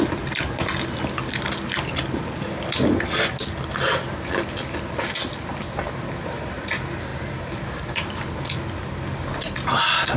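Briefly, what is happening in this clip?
Two people biting and chewing crispy fried chicken wings.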